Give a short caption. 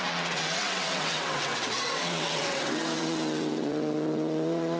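Classic rally cars, among them a Lancia Fulvia coupé and a Mini Cooper, driven hard one after another: engines revving high, pitch climbing and dropping with each gear change and lift-off, with tyre noise in the corners.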